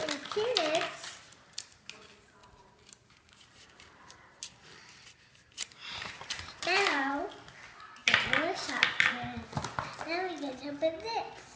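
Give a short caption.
Scissors snipping and plastic packaging crinkling as small toy blind-bag packets are cut open. A young girl's voice comes in short stretches between the cuts.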